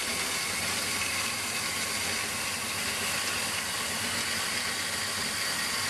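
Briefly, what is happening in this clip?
Johnson horizontal band saw running and cutting through a metal tube: a steady motor hum and blade rasp.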